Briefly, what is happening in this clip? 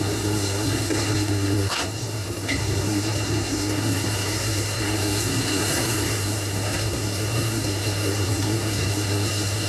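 Onion and spice paste sizzling in a metal karai over a gas flame while a metal spatula stirs and scrapes it.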